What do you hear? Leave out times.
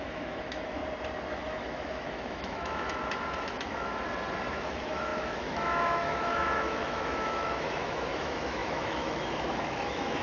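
G scale model diesel train running on its track with a steady rumble that grows louder, while the locomotive's sound unit sounds a multi-tone air horn.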